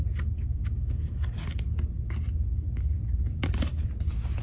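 Foil trading cards being handled and flipped in the hand: faint rustles and light clicks as each card is slid to the back of the stack, with one sharper click near the end, over a low steady room hum.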